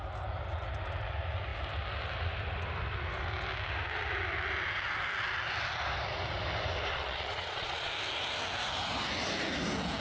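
F-22 Raptor's twin afterburning turbofans at full power through a takeoff run and steep climb: loud, continuous jet noise with a deep rumble underneath. The hissing upper part swells about three and a half seconds in as the jet lifts off.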